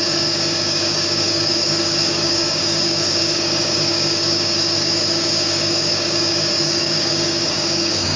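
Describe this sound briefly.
CNC milling machine spindle running with a steady high whine while an end mill cuts aluminium under flood coolant spray.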